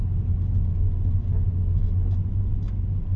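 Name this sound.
car engine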